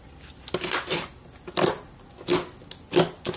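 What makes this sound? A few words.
slime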